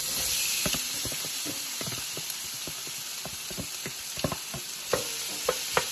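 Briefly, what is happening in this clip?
Small dry grains sizzling as they toast in a hot ceramic-coated skillet, stirred with a wooden spatula that scrapes and clicks against the pan many times.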